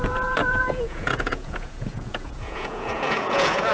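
Dashcam audio at a road crash: a steady held tone for about the first second, crossed by a sharp knock, then steady engine and road noise heard from inside the car, with scattered clicks.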